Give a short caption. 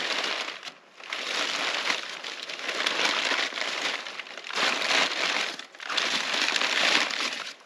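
Paper being crumpled and pushed into a stone fire ring as tinder among dry twigs, laying a campfire.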